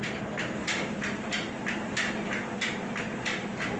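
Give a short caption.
Belt-driven Himal disc flour mill running: an electric motor and long flat drive belts turning large pulleys.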